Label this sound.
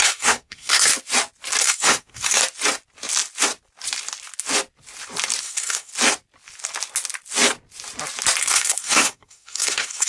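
slime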